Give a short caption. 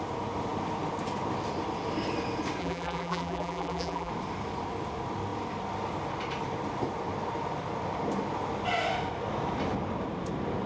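Passenger train running along the line, heard from inside the carriage: a continuous rumble of wheels on rails with a steady hum and a few sharp clicks.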